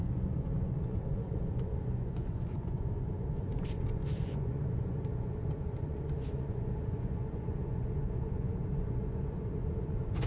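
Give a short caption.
Steady low road and engine rumble of a car, heard from inside the cabin while driving.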